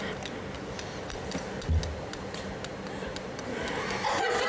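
A bunch of keys jingling lightly in a hand, a few small scattered clinks, then a short burst of laughter near the end.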